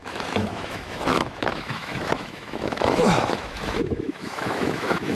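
Skis scraping and carving on packed snow during a fast run, with wind buffeting the microphone and a few sharp knocks.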